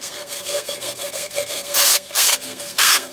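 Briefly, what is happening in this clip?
A stiff brush scrubbing a drum-brake backing plate and hub, cleaning them with brake cleaner. Short, loud hisses of the aerosol brake cleaner come again and again between the scratchy brush strokes.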